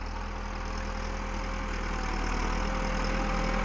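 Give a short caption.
Farm tractor's diesel engine running steadily under load while it pulls a tine cultivator through ploughed soil.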